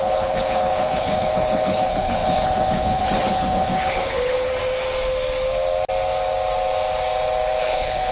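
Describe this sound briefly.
Steam locomotive whistle sounding long, steady blasts as a chord of several notes.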